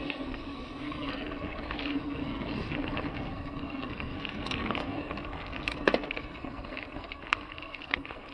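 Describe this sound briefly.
Trek Fuel Ex 7 mountain bike being ridden along a dirt singletrack: tyres rolling over dirt and loose stones, with frequent small clicks and rattles as it goes over bumps.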